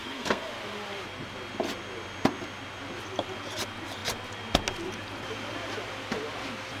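About nine sharp knocks of a tool striking wood, irregularly spaced, as in hand work on a koto's wooden body, over a steady low hum.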